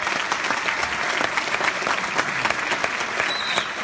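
Audience applauding, many hands clapping at once at a steady level, with a short high note about three and a half seconds in.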